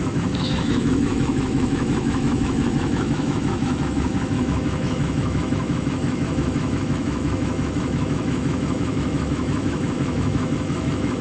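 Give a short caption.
Indesit front-loading washing machine running, its motor turning a drum full of foamy laundry with a steady hum; it is in a suds lock, with too much foam in the drum keeping it from spinning up properly.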